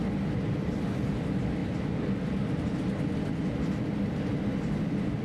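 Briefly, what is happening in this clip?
Steady low cabin rumble inside an Airbus A350-900 as it taxis, with a faint steady whine above it.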